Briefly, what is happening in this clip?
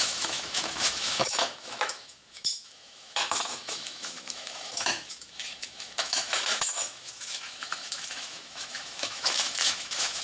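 Brown paper rustling and crinkling as it is gathered and twisted by hand around the fuse of a firework shell, with irregular sharp clicks and taps of handling on the workbench.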